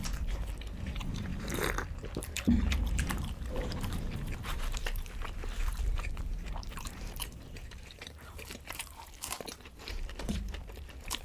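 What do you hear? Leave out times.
Close-miked eating: two people chewing and biting into radish-stuffed paratha with potato-fenugreek curry, lots of small wet mouth clicks and smacks.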